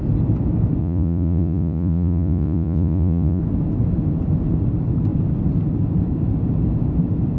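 Jet airliner cabin noise in flight: a steady low drone of engines and rushing air, heard from inside the cabin at a window seat.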